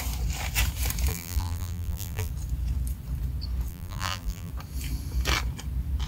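A person chewing a mouthful of taco close to the microphone, with irregular crisp crunches every second or so over a steady low rumble.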